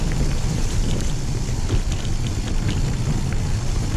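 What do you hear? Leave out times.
Mountain bike riding down a dirt singletrack: wind buffeting the camera microphone over a steady rumble of tyres on the trail.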